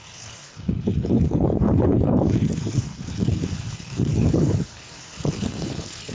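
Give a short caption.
A car passing close by.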